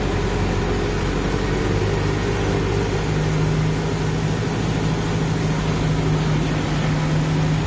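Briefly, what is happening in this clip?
Kubota MU5502 tractor's four-cylinder diesel engine running steadily under load, heard close up, as it works a rotavator through a flooded, muddy paddy field.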